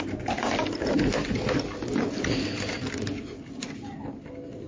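Quick clicks, taps and rustles of a plastic toy boat and its packaging being handled, busiest in the first two and a half seconds and then thinning to a few faint clicks.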